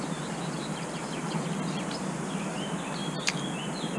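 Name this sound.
bird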